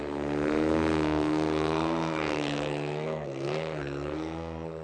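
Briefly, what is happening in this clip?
Snow bike's dirt-bike engine held at high revs as it churns through deep powder.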